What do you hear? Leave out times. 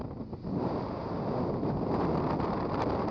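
Strong wind rushing over the microphone of a paraglider flying fast downwind in rough air, buffeting and surging up and down with a few short dips.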